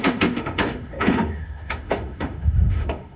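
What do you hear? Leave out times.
Hoof trimmers snipping a goat's overgrown hooves.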